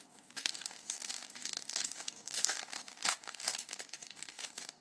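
Wrapper of a 2012 Topps Magic football card pack crinkling and crackling as it is torn open and pulled off the cards, with dense irregular crackles for about four seconds.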